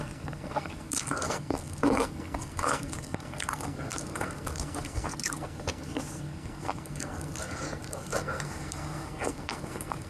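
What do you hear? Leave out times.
Close-miked eating sounds: biting and chewing boneless fried chicken in a sticky chilli sauce, pizza crust and pickled radish cubes, with many short crisp crunches and wet chewing.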